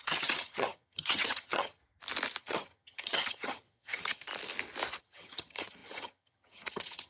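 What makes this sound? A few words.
slime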